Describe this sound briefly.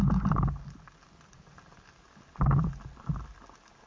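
Underwater sound of a freediving spearfisher moving in the water, heard through the camera housing: irregular bursts of muffled low rumbling and knocking.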